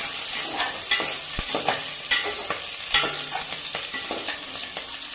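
Green chillies and bay leaves sizzling in hot oil in a stainless steel pot, stirred with a perforated spoon that knocks and scrapes against the pot about five times in the first half, then the sizzle goes on alone.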